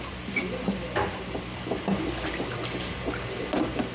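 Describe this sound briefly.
A kitchen knife knocking and scraping on a wooden cutting board as raw fish is filleted and skinned: irregular sharp knocks.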